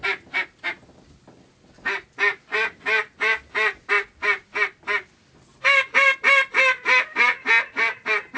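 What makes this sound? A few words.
duck call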